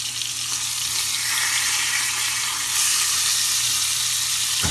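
Sausage patties sizzling in hot oil in a nonstick frying pan, a steady hiss that grows louder about three seconds in as a patty is turned over with a spatula. A brief low knock near the end.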